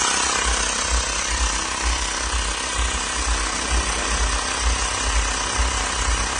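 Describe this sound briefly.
Xiaomi Mi portable tyre inflator's compressor running steadily with a fast low pulsing, pumping air into a car's rear tyre that is being topped up from 26 psi.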